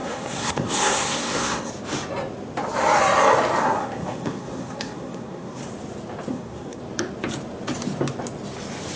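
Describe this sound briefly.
Plastic snap clips of an HP 17.3-inch laptop's case clicking loose one after another as a plastic pry tool is worked along the seam between the keyboard deck and the bottom cover, with short scraping of the pick between irregular sharp clicks. The clicks are the case coming apart.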